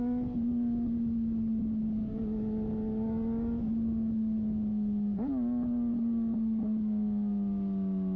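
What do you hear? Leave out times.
2005 Yamaha YZF-R1's inline-four engine through straight pipes, running loud at a steady high cruise.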